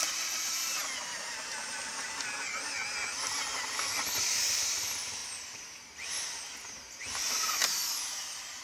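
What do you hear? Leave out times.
Corded power drill boring into the wooden wall boards behind removed shingles, cutting an access hole for blowing in cellulose insulation.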